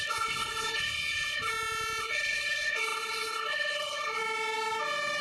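Fire engine's two-tone siren sounding, alternating between a lower and a higher note, each held about two-thirds of a second.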